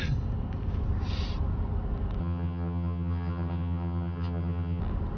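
Steady low rumble of a running road vehicle, with a short hiss at the start and another about one and a half seconds in.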